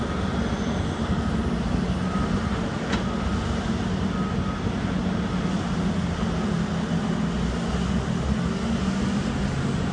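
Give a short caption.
Heavy diesel engines of a Terex RH170 hydraulic mining shovel and the machines around it running steadily under load.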